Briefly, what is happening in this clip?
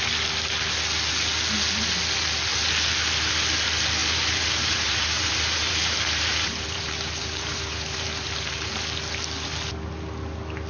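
Seasoned chicken pieces and shrimp sautéing over high heat in oil in a nonstick skillet, a loud steady sizzle.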